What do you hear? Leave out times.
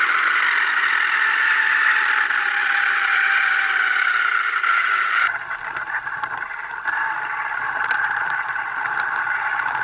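Thunder Tiger RC buggy's motor whining as the car runs, its pitch sliding with speed through corners, with rattling from the chassis, heard from a camera mounted on the car.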